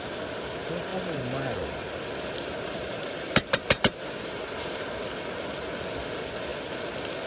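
Portable gas burner running steadily under a pan of frying minced meat, with a continuous sizzle. About halfway through come four quick, sharp clicks in a row.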